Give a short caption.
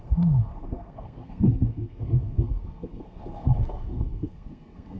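Water and bubbles heard underwater: muffled knocks and gurgles.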